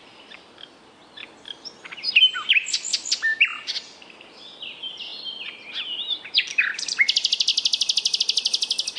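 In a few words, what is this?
nightingale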